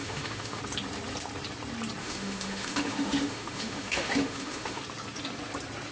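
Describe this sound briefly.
Battered potato-and-paneer sandwiches deep-frying in a kadhai of hot oil, sizzling steadily, while a metal slotted spoon knocks and scrapes against the pan several times as they are lifted out.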